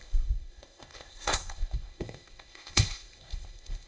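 Wrapper being torn and crinkled off a small cardboard trading-card box and the box flap pulled open, with two sharp crackles about one and a half and three seconds in.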